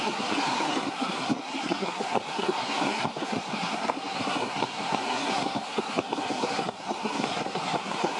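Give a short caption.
Loud, steady machine noise like a fan, with a constant hum and an even hiss.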